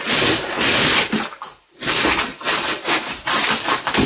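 Clear plastic bags rustling and crinkling as grocery packets are handled and packed into them, in uneven spells with a short break near the middle.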